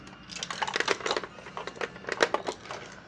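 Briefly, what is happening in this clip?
Plastic toys being handled and knocked together close up.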